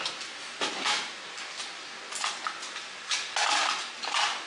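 Clicks and light clatter of small hard makeup items being picked up, set down and handled. The knocks come irregularly, with the loudest cluster about three and a half to four and a half seconds in.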